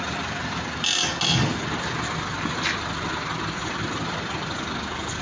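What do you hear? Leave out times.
Tractor diesel engine running at low revs as it pulls a mounted disc harrow through a gateway.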